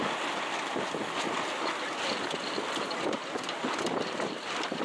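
Wind rushing over the microphone and choppy water splashing against a small boat's hull, with irregular slaps of water, the loudest a little past three seconds in.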